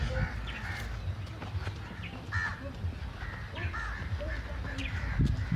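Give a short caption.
Crows cawing repeatedly in short harsh calls.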